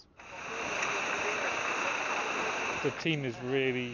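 Steady rush of water and wind aboard the racing trimaran Banque Populaire V under sail at speed, starting about half a second in. Voices come in over it near the end.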